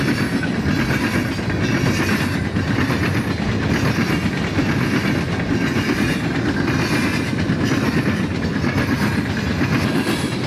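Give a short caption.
A freight train of loaded coke hopper cars rolling past, with the wheels clicking over the rail joints in a steady, repeating rhythm.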